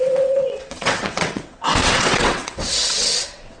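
Large paper shopping bag rustling as it is handled, then set down on a table with a loud thump about two seconds in, followed by a short crinkle of paper.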